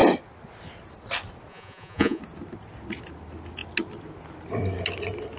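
Camera handling noise: a short rustle right at the start, then scattered faint clicks and taps, and another soft rustle near the end.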